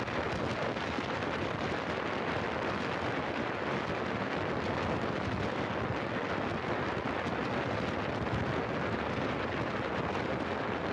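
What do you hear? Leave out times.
Steady rush of wind on the microphone, mixed with road noise from a moving vehicle.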